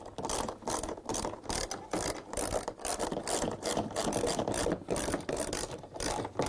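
Socket ratchet wrench with a 10 mm socket clicking as it runs in the bolts that join the two plastic washer tub halves, a quick, uneven run of clicks, several a second.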